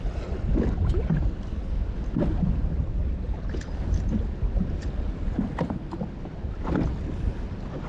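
Steady low wind rumble on the microphone in a small fishing boat, with about half a dozen short knocks or slaps scattered through, the sharpest just over a second in and about seven seconds in.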